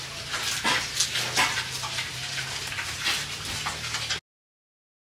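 Piglets shuffling and snuffling about in a concrete pen, with scattered small knocks; the sound cuts off to silence about four seconds in.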